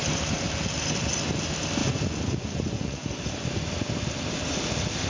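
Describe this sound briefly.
Motorcycle riding steadily along a city road: the engine running under heavy wind noise on a handlebar-mounted phone microphone.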